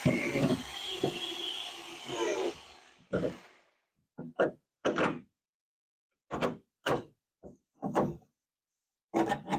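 A power tool's steady whirring runs at first and winds down to nothing about three and a half seconds in. Then a string of about ten short knocks and thuds, spaced roughly half a second to a second apart, as metal parts are knocked and worked into line at the truck bed's bolt holes.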